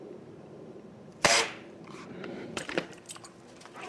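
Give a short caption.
A dog barking a few times.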